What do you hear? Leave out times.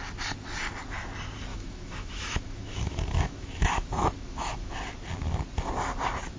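Long acrylic nails tapping and scratching on the cover of an eyeshadow palette, close to the microphone: many quick, irregular taps with short scratchy strokes between them.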